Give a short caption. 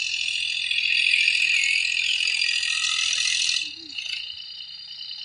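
Distant John Deere 3036 EN tractor running steadily as a faint low hum while it pulls a cultivator.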